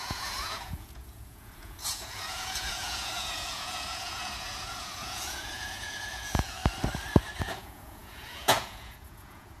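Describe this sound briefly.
Small electric motor and gearbox of a 1/14 scale RC rock crawler whining as it drives, the pitch rising and falling with the throttle in two runs.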